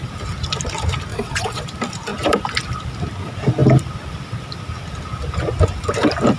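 Water lapping faintly against the hull of a small outrigger fishing boat, with a few light knocks and clicks, the clearest about two and a half seconds in and just before four seconds.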